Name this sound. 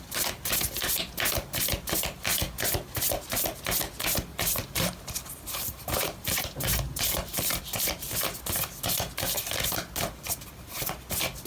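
playing cards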